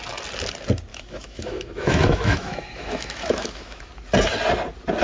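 Plastic packaging crinkling and rustling as a small cordless chainsaw is handled in its cardboard box, with a couple of light knocks.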